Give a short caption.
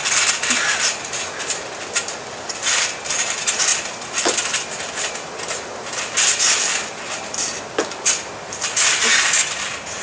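Backyard trampoline under wrestlers' weight: the springs and mat creaking and rattling in irregular bursts as bodies bounce and fall, with a few sharp clicks.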